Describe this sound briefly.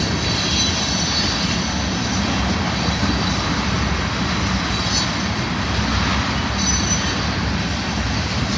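Freight cars of a Union Pacific manifest train rolling past.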